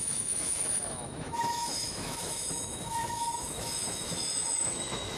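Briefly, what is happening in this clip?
Passenger train's steel wheels squealing on a curve: high, steady whistling squeals over the continuous rumble of the cars running on the rails.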